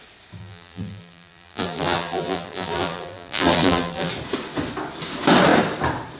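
Irregular scraping and knocking, like something being slid and handled, starting suddenly about one and a half seconds in, with the loudest scrapes around three and a half and five and a half seconds in.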